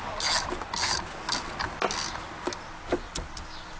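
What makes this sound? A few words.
boat hardware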